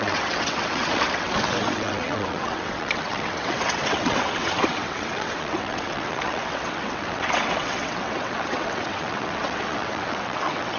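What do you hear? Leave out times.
Steady rush of the fast, high-running Kenai River current.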